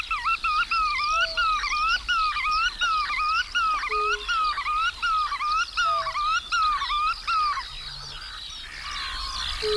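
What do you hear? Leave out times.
Wetland birds calling.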